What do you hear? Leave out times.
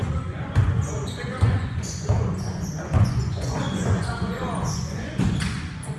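Pickup basketball game in a gym: a basketball bouncing on the court in irregular knocks, players' footsteps and shouted voices, all echoing in the large hall.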